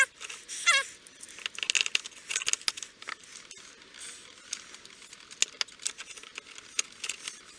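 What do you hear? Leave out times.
Differential gears and axle shafts of a Peerless MST transaxle being handled and fitted by hand.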